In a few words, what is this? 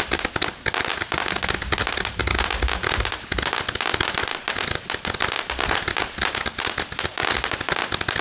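roman candle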